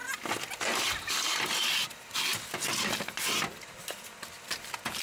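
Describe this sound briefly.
Cardboard moving boxes being handled and stacked inside a moving truck's cargo box.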